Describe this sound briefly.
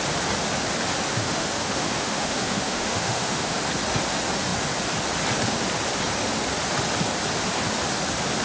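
Several fountain jets splashing down into a pool: a steady, even rushing hiss of falling water that does not change.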